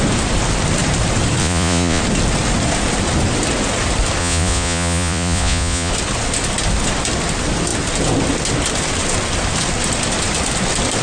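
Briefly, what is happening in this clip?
Heavy rain falling steadily, with low thunder rolling several times.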